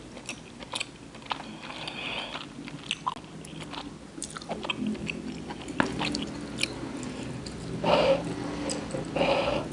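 Close-miked chewing of chewy tteokbokki rice cakes with melted mozzarella: soft wet mouth sounds and many small clicks, with two louder sounds near the end.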